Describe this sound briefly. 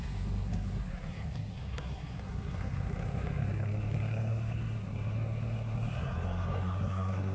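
Toyota Hilux Surf's 2L-TE turbo diesel heard from inside the cab, pulling at low speed with the revs easing off and picking up again several times.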